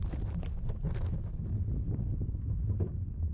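Wind buffeting the camera's microphone: a loud, gusty low rumble.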